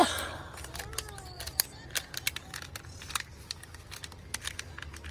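Small package being opened by hand: a run of sharp crinkling and tearing clicks over a low steady hum, with one short falling squeak near the start.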